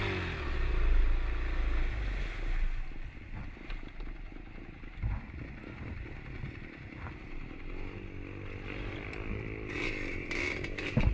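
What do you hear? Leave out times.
Trail motorcycle engine revving unevenly under load as it is ridden across a river, with scattered knocks.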